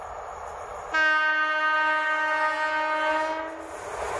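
PKP class EP08 electric locomotive sounding its horn once, a single steady high tone held for about two and a half seconds. Near the end the noise of the train running past rises.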